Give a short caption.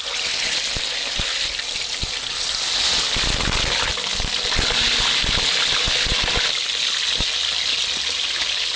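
Fish deep-frying in hot oil in a pan.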